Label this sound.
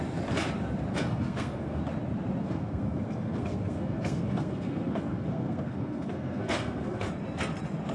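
train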